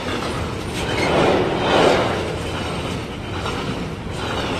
Waldheim, Hannover, Deutschland - Hannover - Trains passing
Several trains passing, slight editing: shortened
[Hi-MD-recorder Sony MZ-NH900, Beyerdynamic MCE 82]